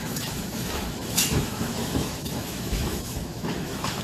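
Room background with small handling noises, a few light clicks and knocks, and one sharper click about one and a half seconds in.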